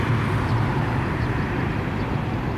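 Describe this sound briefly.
Twin-engine jet airliner passing low overhead and flying away: a steady jet-engine rush whose tone sweeps as the aircraft goes over.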